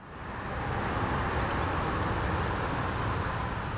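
Steady road traffic noise from passing vehicles on a highway, fading in at the start.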